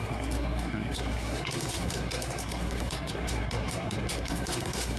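Handling noise: light, irregular clicks and scratches, a few a second, over a low steady hum.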